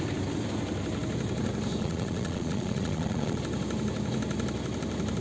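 The ELEX81A's engine idling steadily just after being started, heard from inside the cab.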